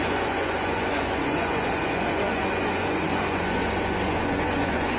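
Steady whirring hum of an aeration blower keeping a biofloc fish tank's water churning and bubbling, with a crowd chattering underneath.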